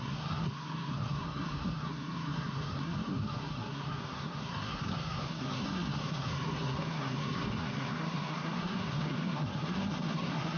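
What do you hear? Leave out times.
Grillo Climber 9.21 ride-on slope mower running steadily while it cuts long grass on a bank, its engine a constant low drone.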